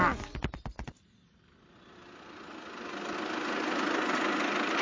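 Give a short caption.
A long, wavering moo-like call.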